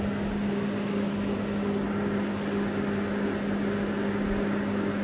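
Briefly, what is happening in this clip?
Steady electrical hum with a faint hiss: room tone from an appliance running.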